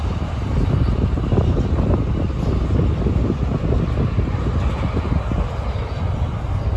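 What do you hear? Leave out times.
Container-laden flat wagons of a long intermodal freight train rolling past.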